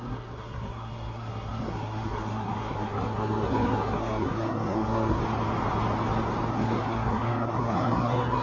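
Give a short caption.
Vehicle engine and road noise.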